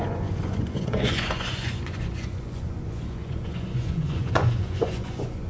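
Sheets of patterned scrapbook paper rustling and sliding as they are handled and laid down on a stack, with two light taps late on.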